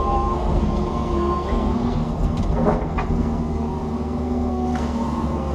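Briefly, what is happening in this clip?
Komatsu PC160 hydraulic excavator heard from inside its cab: the diesel engine running steadily under load, with the hydraulic whine shifting in pitch as the boom and bucket dig silt and weeds from a ditch. A few sharp knocks.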